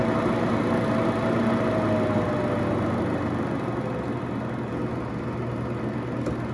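Berkey Keystone Dual-8 film projector running with film threaded: a steady motor and film-transport whir, its pitch rising a little and then falling back as the speed control is turned. A click near the end as the main control knob is turned.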